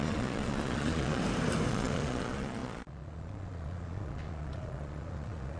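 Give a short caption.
City street traffic noise in several short clips that change abruptly.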